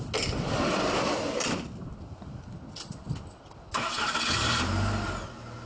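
USPS delivery truck's engine being started: a sudden burst of noise about three and a half seconds in, then a steady low idle hum. A louder noisy stretch with a sharp click at each end comes earlier, from about half a second to nearly one and a half seconds in.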